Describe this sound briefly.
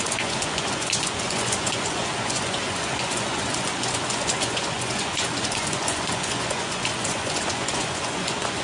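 Steady rain falling on plant leaves: an even hiss with scattered sharper taps of single drops striking the leaves.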